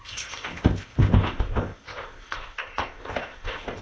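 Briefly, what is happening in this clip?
A ship's cabin door being opened: latch clicks and knocks.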